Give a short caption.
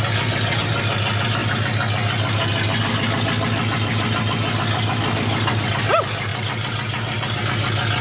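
Engine of a 1955 Pontiac truck running steadily, heard from inside the cab as a low, even drone.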